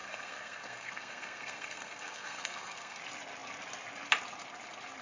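Hot water being poured into a pressure cooker of mutton, rice and potatoes for biryani, a faint steady wet pouring with some sizzle from the hot pot. A single sharp clink about four seconds in.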